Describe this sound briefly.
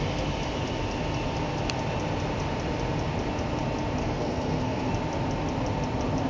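Heavy-duty aluminium alloy rod breakdown (wire drawing) machine running steadily as its take-up reel winds wire: a continuous mechanical drone with a constant whine.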